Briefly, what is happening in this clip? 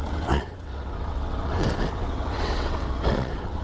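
Triumph Tiger 900 GT Pro motorcycle's three-cylinder engine running at low speed off-road, its revs rising and falling several times as the throttle is worked over rough ground.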